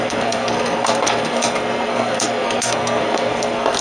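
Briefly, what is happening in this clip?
Steady hum of a running vacuum-tube oscilloscope setup.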